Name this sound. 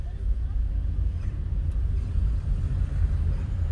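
car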